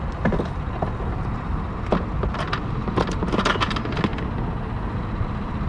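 Hands unhooking a freshly caught crappie, giving a scatter of light clicks and taps, busiest between about one and a half and four seconds in, over a steady low rumble.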